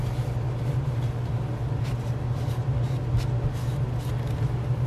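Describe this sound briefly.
A wipe rubbing ink off a clear acrylic stamp: faint scrubbing under a steady low hum.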